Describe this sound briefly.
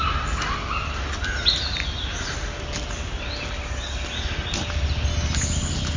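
Birds calling in the surrounding forest.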